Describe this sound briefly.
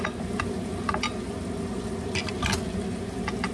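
A knife cutting cooked beef ribs off the bone in a glass baking dish: scattered sharp clicks as the blade knocks on the glass and the bones, about a dozen of them at irregular intervals. Under them runs a steady mechanical hum.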